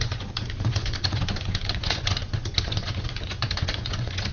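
Typing on a computer keyboard: a steady run of quick keystroke clicks over a low background hum.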